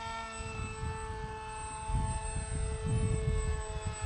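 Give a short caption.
Whine of a small electric RC plane motor and propeller in flight, changing pitch with throttle and distance.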